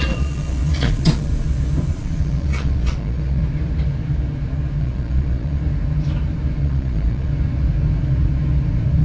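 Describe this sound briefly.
Passenger train running along the line as heard from the driver's cab, a steady low rumble with scattered clicks and knocks from the wheels on the track.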